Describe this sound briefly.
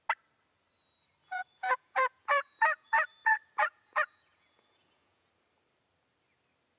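Turkey calling: a few sharp clucks.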